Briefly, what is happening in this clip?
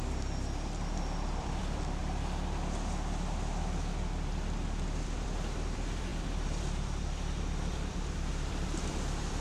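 Sherp amphibious ATV's diesel engine running at a steady, unchanging speed, heard from inside the cab as a constant low drone.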